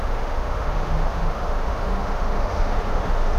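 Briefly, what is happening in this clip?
Steady rumble of distant vehicle traffic.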